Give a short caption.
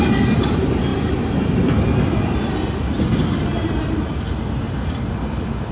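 Double-stack intermodal freight train cars rolling past on the rails, wheels clattering with some high-pitched wheel squeal.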